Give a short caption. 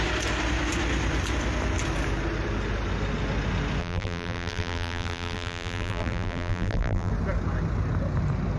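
Steady street traffic noise with indistinct voices in the background.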